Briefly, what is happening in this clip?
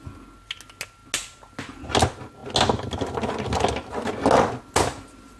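Plastic marker pens clicking and rattling as markers are capped, set down and picked out of a pile: scattered clicks.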